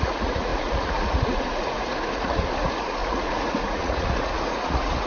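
Shallow river water running and gurgling, with splashing and irregular low bumps as a hand works in the water around a landing net holding a trout.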